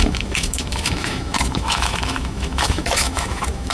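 Cardboard and tissue paper being handled and shifted by hand, giving irregular rustling and crinkling with small clicks and scrapes.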